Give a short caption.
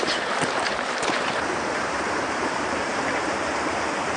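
Shallow rocky stream rushing over stones: a steady wash of running water.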